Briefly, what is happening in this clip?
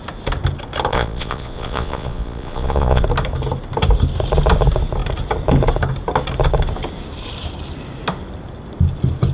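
Hands working small screws and parts on the sheet-metal case of a car's video entertainment player, making irregular light clicks and taps with soft low knocks against the table.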